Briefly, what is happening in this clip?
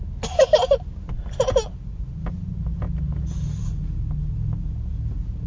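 A young girl laughing inside a car.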